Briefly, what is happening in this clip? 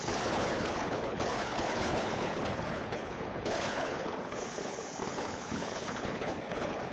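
Many fireworks going off at once: a continuous, dense barrage of bangs and crackles with no break.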